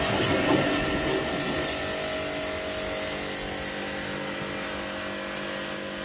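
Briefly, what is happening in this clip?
A 2500 W, 150-bar electric pressure washer running, its motor and pump humming steadily under a hiss from the water jet.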